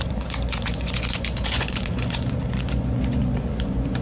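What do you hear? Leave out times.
Clear plastic bag crinkling and crackling as hands work a round bar of soap into it, in many small irregular rustles. A steady low hum runs underneath.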